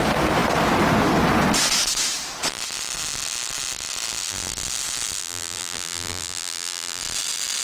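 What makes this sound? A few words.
MIG welder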